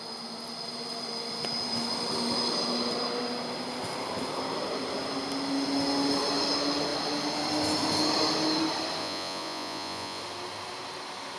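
Electric low-floor tram passing close by on curved track: rolling noise with a steady high-pitched wheel squeal and a low motor whine that rises slowly in pitch, loudest twice as the cars go by.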